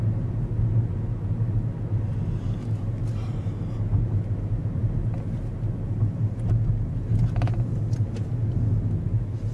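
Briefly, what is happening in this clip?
A car driving at a steady speed, heard from inside the cabin: a continuous low road-and-engine rumble with a few faint short ticks.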